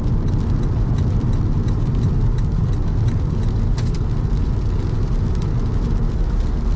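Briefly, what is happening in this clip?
Car driving on a wet road: a steady low rumble of engine and tyre noise that holds level throughout.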